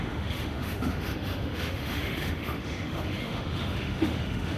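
Muscovy ducks pecking at scattered grain, their bills making many short clicks and scuffs, over a steady low background rumble with a few faint bird chirps.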